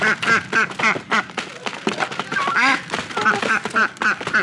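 Chickens clucking as they feed, a quick run of short calls a few times a second with one louder, longer call about three seconds in. Light taps of beaks pecking on the cardboard feed box run under the calls.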